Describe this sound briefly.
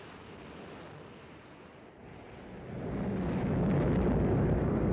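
Rocket engines firing at launch.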